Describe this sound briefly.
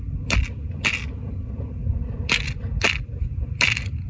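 Ordinary matches struck again and again on the side of a matchbox.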